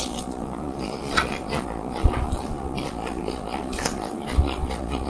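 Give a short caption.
Close-up chewing and mouth sounds of a person eating oil rice, with a plastic spoon scraping and tapping the plate. Many small clicks run throughout, and a few sharper ones stand out.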